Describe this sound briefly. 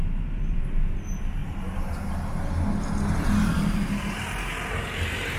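Street traffic.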